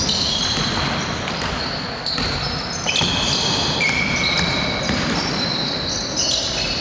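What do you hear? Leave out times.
Basketball shoes squeaking again and again on a gym floor as players run and cut, with a basketball bouncing.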